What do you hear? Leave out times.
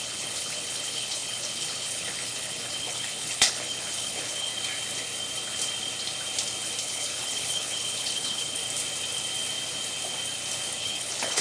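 Shower spray running steadily, with a thin high tone throughout.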